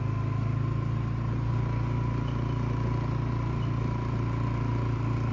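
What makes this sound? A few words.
ATV engine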